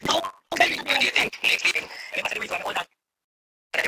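A person's voice, rough and croaky, in three broken stretches of talk, cutting out abruptly about a second before the end.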